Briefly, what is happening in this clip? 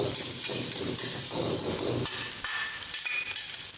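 Fried rice sizzling in a hot wok while a metal spatula and ladle scrape and clank against the pan, stirring it over and over.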